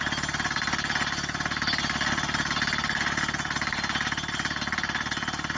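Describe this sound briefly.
Hengwang DTH drilling rig drilling into rock: the down-the-hole hammer's steady rapid hammering, with compressed air blowing the rock dust out of the hole, over a steady low drone.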